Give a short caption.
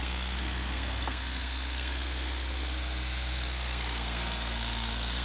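Kioti 3520 compact tractor's diesel engine idling steadily, a constant low hum.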